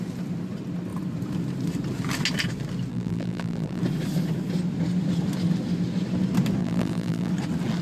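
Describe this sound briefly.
Inside an Audi A4 B6 rolling slowly: a steady low drone from a bad wheel bearing, swelling and easing, over the tyres' road noise.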